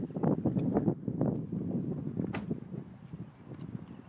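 Rustling and knocking of a person climbing out of a car seat, with wind on the microphone, dying down after about two seconds; one sharp click about two and a half seconds in.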